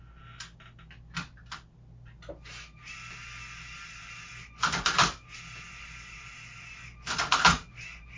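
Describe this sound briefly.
LEGO MINDSTORMS Robot Inventor MindCuber-RI robot working a Rubik's Cube.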